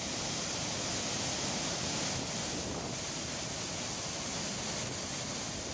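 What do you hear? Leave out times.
Gullfoss waterfall.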